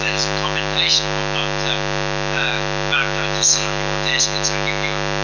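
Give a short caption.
Steady electrical mains hum with a stack of overtones.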